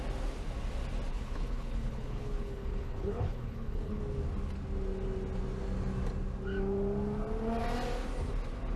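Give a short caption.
Nissan GT-R's twin-turbo V6 heard from inside the cabin, driven hard through tight curves. The revs climb and drop back sharply again and again as it accelerates and shifts, loud throughout.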